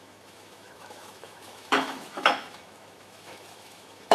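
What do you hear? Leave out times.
Kitchenware knocking while batter is mixed in a ceramic bowl.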